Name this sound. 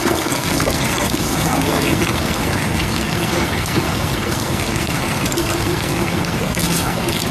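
fountain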